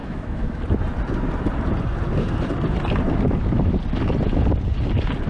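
Wind buffeting the microphone of a camera riding on an electric ATV, a loud, gusty low rumble, with scattered short knocks from the ride over bumpy ground.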